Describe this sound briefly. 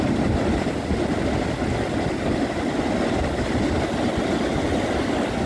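Ocean surf washing onto a sandy beach.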